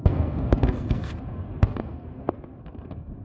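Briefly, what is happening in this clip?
Aerial fireworks display.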